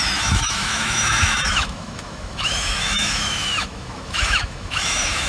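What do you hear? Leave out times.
Cordless drill running a One-Jack lifting jack to adjust a boat lift, a steady motor whine under load.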